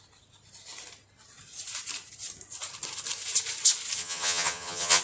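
Sheets of decorative paper rustling and crinkling as they are handled. The sound starts about one and a half seconds in and grows busier toward the end.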